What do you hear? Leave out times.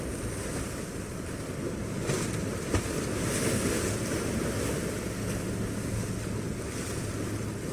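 Wind buffeting the microphone over the wash of open water.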